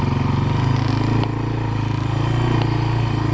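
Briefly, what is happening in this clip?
Honda FourTrax ATV engine running on the move, close up, its pitch rising and falling as the throttle is opened and eased off.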